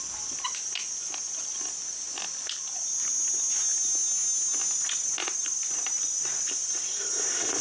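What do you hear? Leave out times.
Steady high-pitched insect drone.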